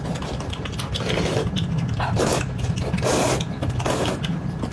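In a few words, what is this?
slurping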